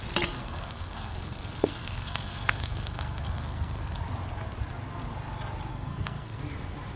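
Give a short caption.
Marinated quail deep-frying in hot oil in an iron kadai: a steady sizzle with scattered pops.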